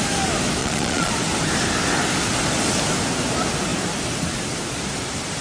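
Heavy surf: big waves breaking and whitewater rushing up the beach, a steady loud wash of noise.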